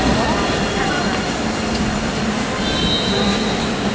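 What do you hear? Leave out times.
Electric low-floor tram at a platform, its running gear and motors giving a steady low rumble and hum that slowly fades.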